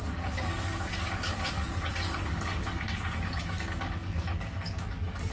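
Steady low hum of a commercial kitchen extractor hood fan, with scattered crackles of oil frying in a pan on the stove.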